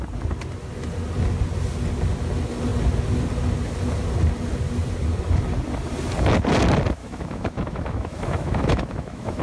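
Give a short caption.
Wind buffeting the microphone aboard the MAKO 414 CC center-console boat running at about 45 mph, over the drone of its outboard engines.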